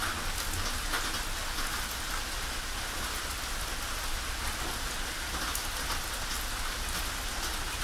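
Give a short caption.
Steady rain falling on a tin roof: a dense hiss of rain with many separate sharp drop strikes on the metal, and a steady low rumble underneath.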